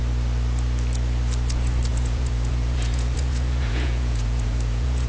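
Steady low electrical hum of the recording setup, with faint scattered ticks at irregular intervals.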